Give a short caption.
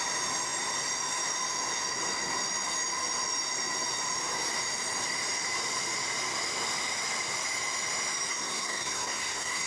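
Southeastern Electrostar electric trains running through the station, with a steady, high-pitched squeal of several tones that holds for most of the time.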